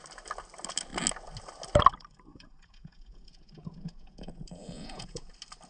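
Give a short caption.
Underwater sound from a diving camera's housing in shallow water: uneven rushing and gurgling of moving water, with scattered sharp clicks and knocks.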